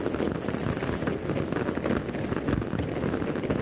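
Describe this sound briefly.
Fireworks display.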